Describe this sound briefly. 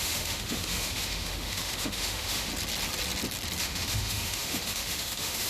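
Heavy rain falling on a car's windshield and roof, heard from inside the moving car. Beneath it runs a steady low rumble of the car on the road, which swells briefly a couple of times.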